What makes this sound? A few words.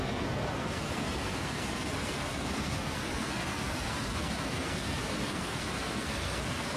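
river cascade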